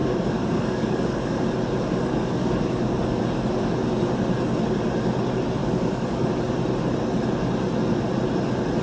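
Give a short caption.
Steady engine and tyre noise heard from inside a vehicle's cab while driving at highway speed, an even rumble with hiss that holds level throughout.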